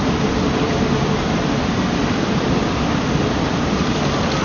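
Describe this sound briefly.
Steady hum and rush from two coupled E4 series Max Shinkansen trains standing at the platform while their nose coupler covers open for uncoupling.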